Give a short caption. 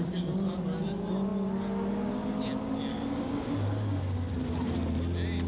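A car engine driven hard through a cone course, its pitch climbing and dropping again and again as the driver accelerates and lifts between the cones.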